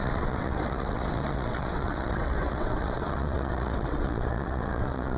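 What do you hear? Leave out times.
Loud, steady outdoor noise.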